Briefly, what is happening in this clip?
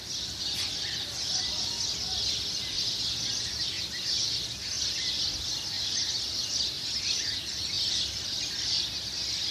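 Birdsong ambience.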